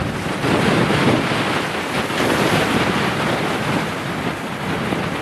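Strong storm wind of about 20 to 30 mph buffeting the microphone: a dense rushing noise that swells and eases in gusts.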